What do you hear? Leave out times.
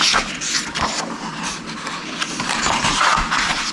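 Paper pages of a paperback book being turned and flipped by hand: irregular rustles and flicks of paper, with a quicker cluster of page flicks late on.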